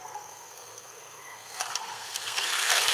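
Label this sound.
insects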